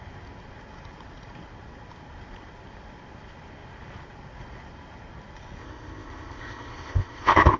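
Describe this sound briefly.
Steady wind and choppy open-ocean water noise on the microphone of a camera on a swim escort boat, with a faint steady tone underneath.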